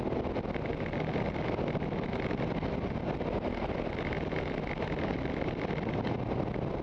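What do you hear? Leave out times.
Single-cylinder four-stroke KTM trail bike engine running steadily under way on a dirt track, heard from the rider's helmet camera.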